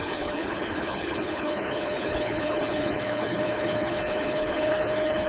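Electric stand mixer motor running steadily with a constant whine, its wire whisk beating egg whites into a light foam in a steel bowl.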